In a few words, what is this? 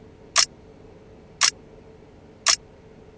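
dripping tap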